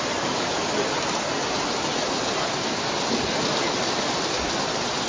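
Steady hubbub of a crowded exhibition hall: many voices and footsteps blending into a continuous din, with no single sound standing out.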